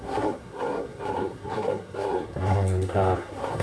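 A man's low, indistinct voice murmuring in short bits, with a held low hum about two and a half seconds in.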